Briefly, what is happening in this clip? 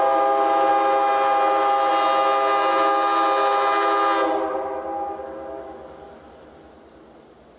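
Train air horn blowing the grade-crossing signal: the tail of one long blast.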